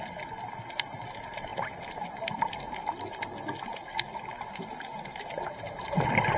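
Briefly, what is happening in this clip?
Scuba diver breathing through a regulator underwater.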